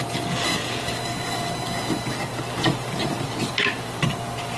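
A screwdriver turning a just-loosened screw out of the wooden body of a Stanley No. 31 transitional plane, with faint scraping and rubbing of metal in wood. There are a few small ticks, then one sharp click just before four seconds in.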